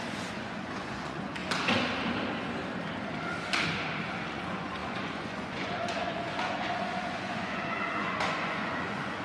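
Ice hockey rink ambience, a steady hum of arena and crowd noise, broken by a few sharp knocks from play on the ice, the loudest about two and four seconds in.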